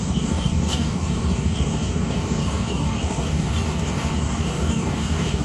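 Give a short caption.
A steady low drone, like a running motor.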